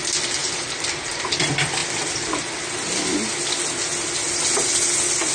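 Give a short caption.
Butter sizzling as it melts in a hot granite-coated non-stick frying pan, a steady hiss. A plastic slotted spatula knocks and scrapes against the pan now and then, several sharp clicks.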